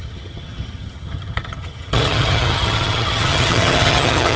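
A quieter car engine, then from about two seconds in a Mitsubishi Outlander's engine revving hard under load in snow, with a hiss over it, its revs climbing toward the end; the wheels are slipping, which the drivers put down to the traction assist being switched off.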